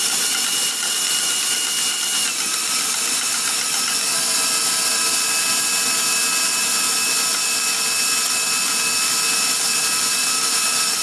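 KitchenAid Professional 5 Plus stand mixer running a wire whip through cream: a steady motor whine with the whisk churning in the steel bowl, the cream nearly whipped to peaks. The whine steps down slightly in pitch about two seconds in and starts to wind down at the very end.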